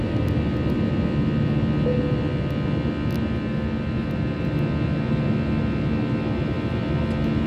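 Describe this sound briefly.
Airbus A320-214 jet engines heard from inside the cabin during the climb after takeoff: a steady rush of engine and air noise with several steady engine tones running through it.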